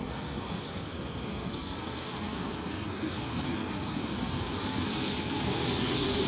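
Red regional electric multiple-unit train running along a station track, its rolling noise growing steadily louder as it comes nearer. A high hiss from the wheels on the rails rides over it.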